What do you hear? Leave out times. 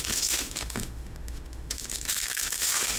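Foil wrappers of trading-card packs crinkling and tearing as they are ripped open and handled, in three crackly spells with short lulls between.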